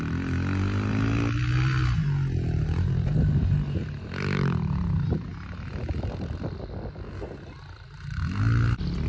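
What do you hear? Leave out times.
110cc pit bike engine being ridden hard, revving up and down over and over. Its pitch climbs and drops again and again as the rider accelerates and backs off over the jumps and turns.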